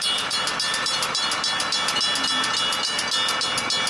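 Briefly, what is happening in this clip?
Safetran railroad crossing bell ringing at an active grade crossing with the gates down, in a rapid, evenly repeating series of dings.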